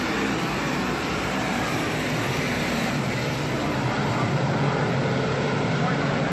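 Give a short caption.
A pack of 358 modified dirt-track race cars lapping the oval, their small-block V8 engines running loud and continuous, rising and falling in pitch as cars pass.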